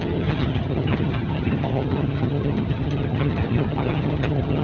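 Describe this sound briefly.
Diesel locomotive running along the line, heard from its cab: a steady low engine drone with scattered clicks of the wheels over the rails.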